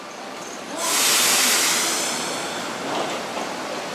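A sudden hiss of air from the Iyotetsu 5000 series tram standing at the platform, starting about a second in and slowly dying away, typical of compressed air being vented from the tram before it moves off.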